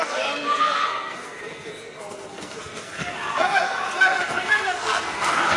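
Voices shouting from the crowd around a kickboxing ring, with a sharp thud of a strike landing about four seconds in.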